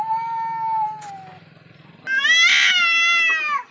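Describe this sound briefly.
Two cats, a black-and-white cat and a grey tabby, yowling at each other in a face-off: about six long, wavering, drawn-out calls one after another with short pauses, two of them with a harsh, hissing edge. These are the threat yowls of a territorial standoff between cats.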